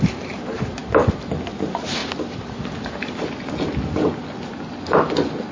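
English cream golden retriever puppy licking and gnawing a raw marrow bone: small wet licks and clicks of teeth and bone, with louder sharp clicks about a second in and again near five seconds.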